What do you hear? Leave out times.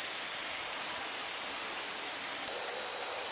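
Cicadas droning.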